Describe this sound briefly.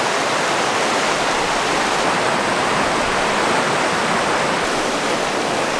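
Mountain river water rushing, a loud, steady roar of fast-flowing water.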